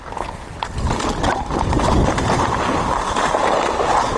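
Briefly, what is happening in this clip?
Mountain bike rattling and knocking as it rides down a rough, snowy trail, with a steady rush of tyre and trail noise.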